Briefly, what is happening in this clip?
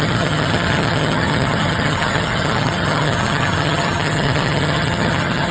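Vintage farm tractor's engine running hard at steady high revs, pulling under load down a tractor-pull track.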